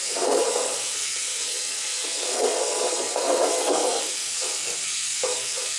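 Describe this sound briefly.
Handheld fetal Doppler monitor giving a steady hiss of static with uneven whooshes as the probe searches for the baby's heartbeat during labor.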